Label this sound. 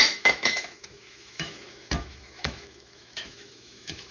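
frying pan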